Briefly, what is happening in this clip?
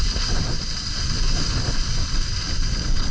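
Wind buffeting the microphone of a camera carried by a downhill skier, a gusty low rumble, with the steady hiss of skis sliding over snow.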